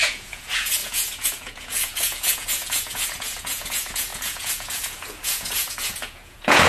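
Hand-trigger spray bottle pumped over and over, short hissing squirts at about four or five a second, then a single loud thump near the end.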